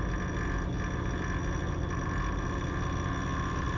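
Minneapolis Moline A4T 1600 tractor engine running steadily, heard from the cab, with a steady high-pitched whine over it while the clutch pedal is held down and the gear lever is worked. The tractor's clutch is oil-soaked and slipping.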